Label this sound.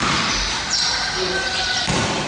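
basketball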